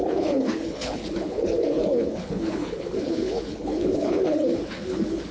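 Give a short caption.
Domestic white pigeons cooing over and over, the low coos following and overlapping one another almost without a break.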